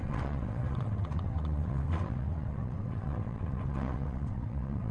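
Takao Tozan Railway funicular cable car running downhill: a steady low rumble with a faint clunk about every two seconds.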